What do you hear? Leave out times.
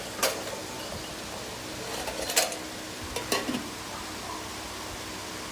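Steel pots and utensils clinking and knocking as they are handled and set down.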